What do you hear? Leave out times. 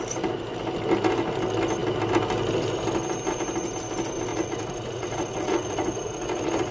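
Drill press running with a regular twist drill bit pressed into a hardened steel knife blade, the bit rubbing without cutting through.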